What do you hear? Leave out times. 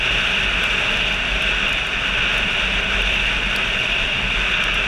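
Motorcycle being ridden, its engine running under a steady rush of wind over the helmet camera's microphone.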